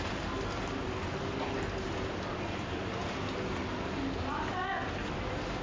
Binyamin mi-Tudela St, Acre, Israel - Market in the morning, Acre
Alley, Market, Muazin, Good-morning, Arabic, Hebrew
May 2018